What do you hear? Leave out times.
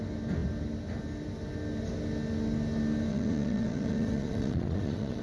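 Antonov An-124-100 landing gear being cycled on jacks: a steady machine hum.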